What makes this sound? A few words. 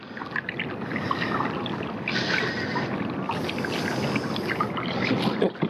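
kayak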